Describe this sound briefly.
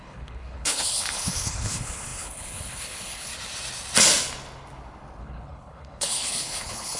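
Four Nico Kobalt Bombetten mini fire pots going off one after another.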